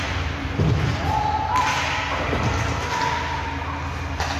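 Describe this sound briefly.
Ice hockey play in an arena.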